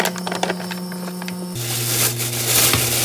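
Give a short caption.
Pot of aged-kimchi and pork-belly stew cooking: crackling and clicks over a steady hum.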